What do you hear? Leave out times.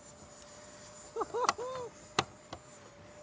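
The twin 50 mm electric ducted fans of an XFly Su-27 jet in flight, a steady whine whose pitch sags slightly now and then.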